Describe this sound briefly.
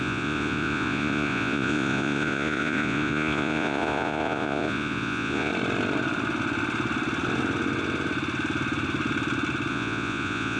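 Dirt bike engine running under way.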